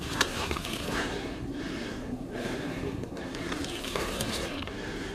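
Spinning reel being cranked to bring in a hooked fish, its gears and handle giving faint, irregular clicking and scraping.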